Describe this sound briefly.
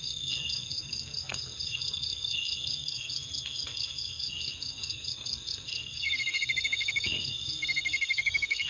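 Insect chorus of crickets: a steady, high, fast-ticking trill.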